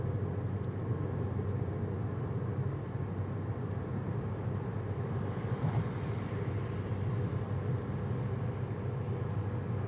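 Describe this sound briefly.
Steady drone of road and engine noise heard from inside a car's cabin as it cruises at motorway speed, mostly low in pitch.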